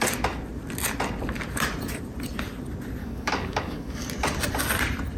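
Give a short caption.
Craft knife cutting cardboard packaging and plastic wrap.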